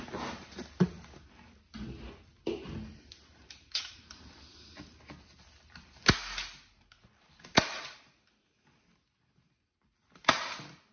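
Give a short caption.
A hand stapler snapping staples into the foil-faced flap along the seam of a fiberglass duct board duct.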